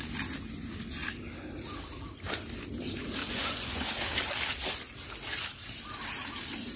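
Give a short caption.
Scattered crackles and rustles of grass and leaves being pushed aside and handled close by, with a few faint bird chirps and a thin steady high whine behind.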